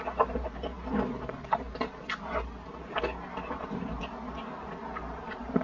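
Close-up chewing of sticky glutinous rice in brown-sugar syrup: wet mouth smacks and clicks at irregular intervals, over a faint steady hum.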